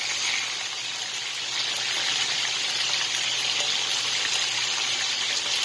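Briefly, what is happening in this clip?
Chicken pieces frying in hot oil in a pan.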